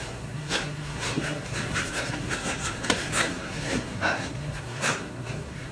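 A dancer's sharp, irregular breaths and exhalations as she moves, several short puffs a second with a few stronger ones, over a steady low electrical hum.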